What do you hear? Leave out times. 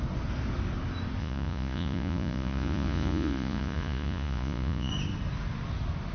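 Street traffic: a steady low rumble of vehicles.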